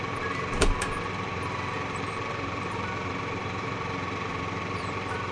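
Steady mechanical hum, like a running engine, with one sharp knock about half a second in.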